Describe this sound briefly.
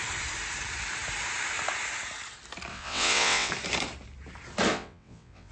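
Roman-style rotary hand quern.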